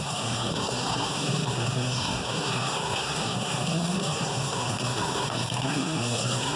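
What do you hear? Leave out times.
Steady rain: a soft, even hiss with scattered ticks of drops landing.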